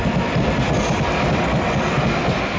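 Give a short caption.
SNCB M6 double-deck train pulling away.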